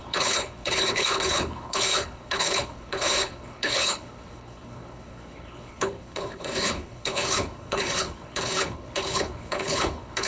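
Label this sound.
metal file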